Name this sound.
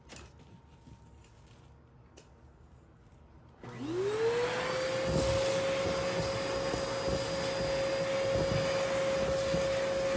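vacuum cleaner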